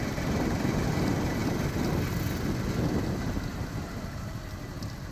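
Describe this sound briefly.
Motorcycle engine running steadily as it rides along.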